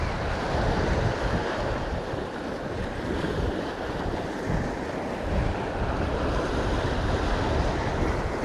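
Sea surf washing and breaking against shoreline rocks, with wind buffeting the microphone in a steady low rumble.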